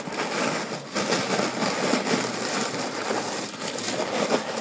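Cardboard box flaps being opened and white tissue paper rustling and crinkling as hands pull it out of the box, a continuous dense crackle.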